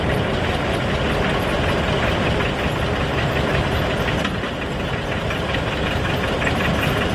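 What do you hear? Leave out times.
Small narrow-gauge diesel locomotive engine running steadily at low revs.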